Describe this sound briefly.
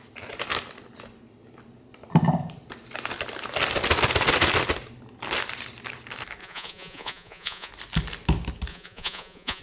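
Plastic zip-top bag crinkling and rustling as it is handled.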